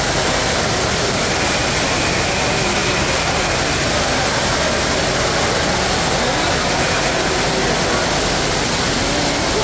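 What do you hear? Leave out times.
Steady rush of splashing water from a decorative fountain, with an indistinct murmur of crowd voices underneath.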